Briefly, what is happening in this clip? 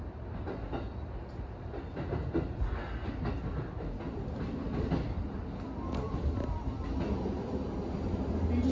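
Electric commuter train running on the Ome Line, heard from inside just behind the driver's cab.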